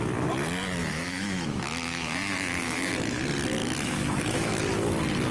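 Several motocross dirt bikes revving on the track, their engine pitch rising and falling with the throttle, with a sharp up-and-down rev about half a second in.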